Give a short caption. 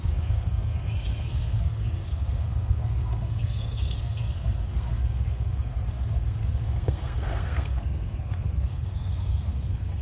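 Steady high-pitched drone of forest insects over a low rumble, with a few short chirps.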